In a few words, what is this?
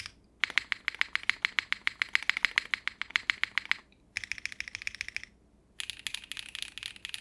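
mechanical keyboard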